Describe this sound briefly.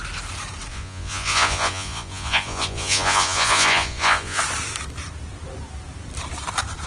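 Pages of a thin printed paper manual being turned and smoothed flat by hand: a series of irregular paper rustles and crinkles with short pauses between them.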